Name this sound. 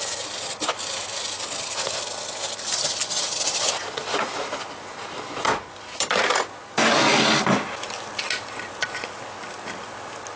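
wire brush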